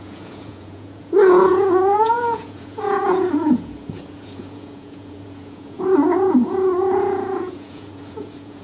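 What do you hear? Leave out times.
Female cat in heat yowling.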